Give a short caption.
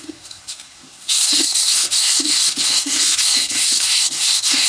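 Chef knife blade being stroked back and forth on a whetstone during the sharpening stage.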